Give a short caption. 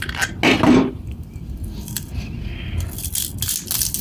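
Tin snips biting through the copper windings of an electric motor's stator: a few sharp snips and clicks.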